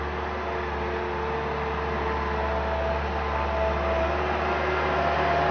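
Bobcat 763 skid-steer loader's diesel engine running as the machine reverses closer, getting gradually louder.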